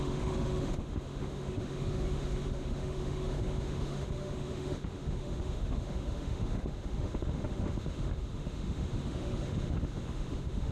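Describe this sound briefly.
Personal watercraft engine running at steady speed, holding one pitch, with wind buffeting the microphone and water rushing and spraying under the hull.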